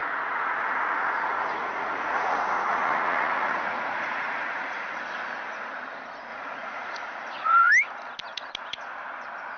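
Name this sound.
birds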